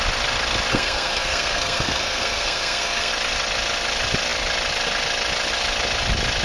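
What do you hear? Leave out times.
Twin 12V electric air compressors running steadily while they inflate the air beams of an inflatable tent.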